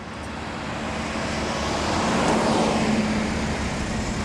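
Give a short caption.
A car driving along a street: its engine hums under road noise.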